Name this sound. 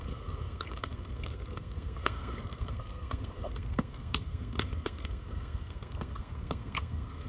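clicks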